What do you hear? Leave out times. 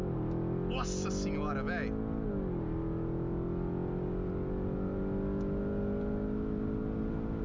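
Porsche Panamera Turbo S E-Hybrid's twin-turbo V8 at full throttle, heard inside the cabin.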